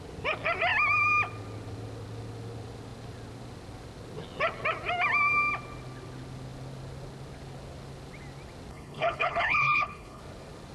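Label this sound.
coyote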